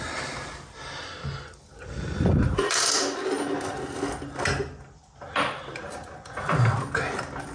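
Clicks and knocks of a chrome basin mixer tap being handled and set into the tap hole of a ceramic basin, a few separate strikes with the loudest about two and a half seconds in.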